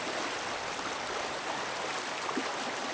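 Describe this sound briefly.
Flowing river water rushing steadily, an even hiss of moving water without pauses.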